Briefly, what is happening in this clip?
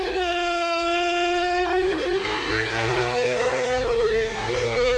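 2017 Yamaha YZF-R6's 600 cc inline-four engine running hard near the top of its rev range.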